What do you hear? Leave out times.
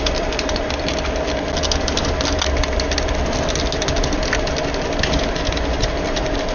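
Rapid small clicks and ticks of a precision screwdriver working the tiny screws out of a Samsung Galaxy S22 Ultra's inner frame.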